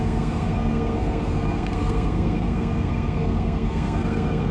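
Steady drone of distant heavy diesel machinery at the port, several held tones over a low rumble.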